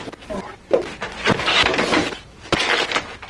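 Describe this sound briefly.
Cardboard packing being pulled out of a shipping box: cardboard scraping and rustling, with a few sharp knocks.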